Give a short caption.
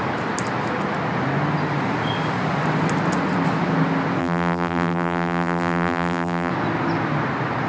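Steady outdoor background noise with a faint low hum, and a few faint, short high ticks scattered through it.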